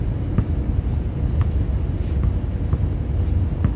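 Basketball bouncing on a hard court: a few scattered thumps at uneven intervals, over a steady low background rumble.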